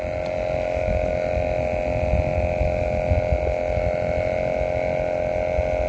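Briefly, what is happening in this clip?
A steady hum holding on a few pitches, unchanging throughout, over a low uneven rumble.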